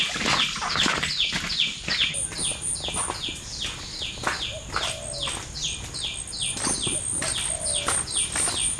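Forest ambience: a bird or insect call, a short falling note repeated two to three times a second, with a high pulsing insect trill joining about two and a half seconds in. Scattered knocks and crackles run through it, like footsteps on leaf litter.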